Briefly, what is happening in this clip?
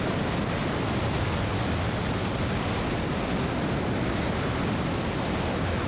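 Honda VTX cruiser motorcycle riding at a steady road speed.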